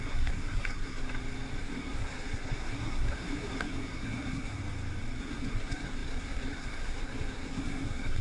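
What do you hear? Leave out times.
Quad bike (ATV) engine running close up on a dirt trail, its revs stepping up and down with the throttle, with a couple of short clicks.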